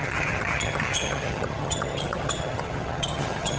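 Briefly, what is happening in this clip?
Arena crowd murmur with many short, sharp clicks scattered through it, among them a table tennis ball bounced on the table before a serve. A steady low hum runs underneath.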